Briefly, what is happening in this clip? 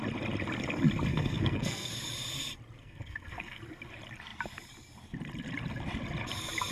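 Scuba diver breathing through a regulator underwater.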